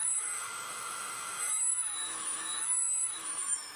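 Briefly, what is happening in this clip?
Water-cooled brushless RC boat motor spinning with no load on the bench.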